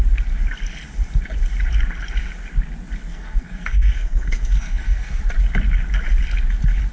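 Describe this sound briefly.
Kayak paddling: water splashing and trickling around the paddle and hull, with small irregular ticks. A gusty low wind rumble runs on the microphone throughout.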